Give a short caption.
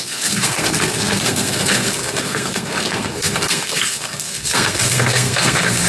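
Bubble-wrap packaging crinkling and tearing as it is pulled off a long parcel, in irregular crackles.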